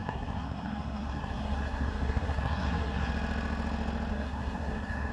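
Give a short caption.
Off-road buggy's small petrol engine idling steadily.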